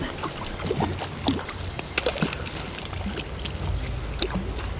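Water sloshing and splashing with scattered small clicks, and a low wind rumble on the microphone coming in near the end.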